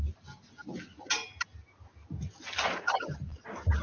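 Handling noises from the draw table: a few dull knocks and two short rustles as the draw gets under way.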